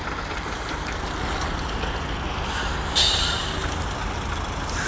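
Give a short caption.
Heavy truck's engine running steadily, heard from inside the cab.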